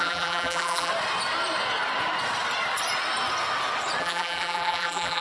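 Volleyball gym din: balls being struck and bouncing on a hardwood floor, echoing in a large hall over a steady background of voices.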